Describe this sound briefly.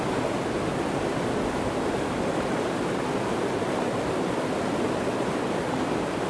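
Mountain stream rushing and spilling between mossy boulders: a steady, even rush of water.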